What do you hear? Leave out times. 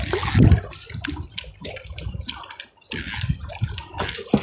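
Sea water splashing and slapping irregularly against the hull of a small wooden boat, with scattered small clicks and knocks.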